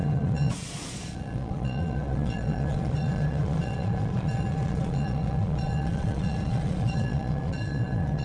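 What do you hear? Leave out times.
EMD SD38 diesel-electric locomotive running with a steady low drone.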